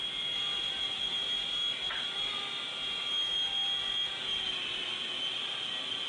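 Mini remote-control helicopter's small electric motor and rotors whining steadily at a high pitch while it flies.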